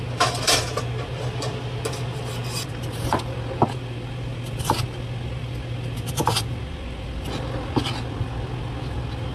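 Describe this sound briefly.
Kitchen knife slicing potatoes on a cutting board: a long series of irregular, sharp knocks.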